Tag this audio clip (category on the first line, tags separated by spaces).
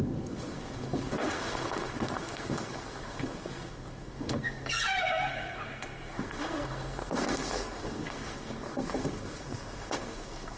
Soundscapes > Indoors
quiet slap squeak walking